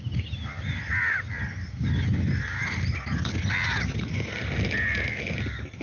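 Crows cawing several times, the loudest caw about three and a half seconds in, over a low uneven rumble.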